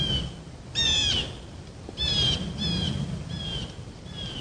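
A bird calling from the woods: a series of short, high calls, about one every half second to a second, the loudest about a second in, growing fainter near the end.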